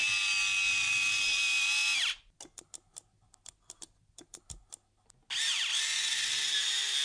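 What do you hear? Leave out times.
The small electric motor and gearbox of a toy monster truck whining, its wheels spinning.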